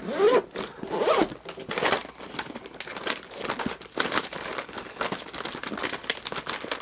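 Zipper on a soft-sided tackle bag being drawn open, then clear plastic soft-bait packs crinkling and rustling as they are handled and pulled about.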